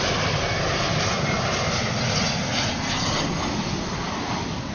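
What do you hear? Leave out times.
Embraer Legacy 600 business jet on final approach with gear down, its twin Rolls-Royce AE 3007 turbofans giving a steady rumble with a high whine.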